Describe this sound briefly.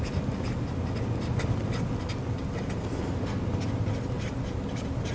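Pen writing on a sheet in many quick, short scratching strokes, over a steady low hum.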